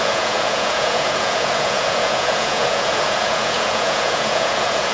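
A fan running steadily, an even, unchanging whoosh.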